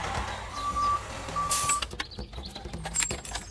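Tractor engine sound running steadily, with two short reversing-alarm beeps about a second in, as a tractor backs up to hitch a trailer.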